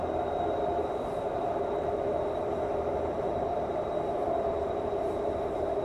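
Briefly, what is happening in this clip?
Inside a Singapore MRT train carriage while the train is running: a steady rumble of wheels on the rails mixed with the train's motor hum, and a faint steady high whine above it. It grows gradually a little quieter over the stretch.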